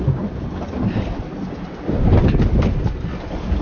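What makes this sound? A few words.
boat on water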